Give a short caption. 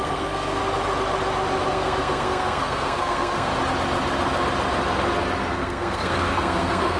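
Vehicle engines running.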